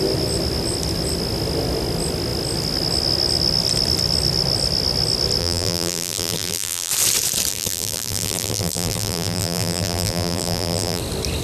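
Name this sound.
insect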